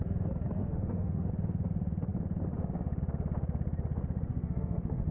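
Royal Enfield motorcycle's single-cylinder engine running steadily under way, with an even, fast beat of firing pulses.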